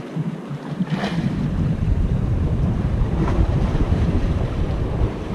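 Wind buffeting the camera's microphone, a low rumble that builds about a second in and keeps up, over waves washing against the jetty rocks.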